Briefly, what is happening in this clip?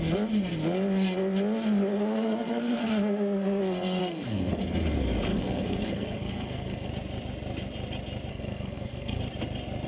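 Kawasaki ZX-10R inline-four motorcycle engine in a sand-rail buggy, revving up and down under the throttle while driving on dirt.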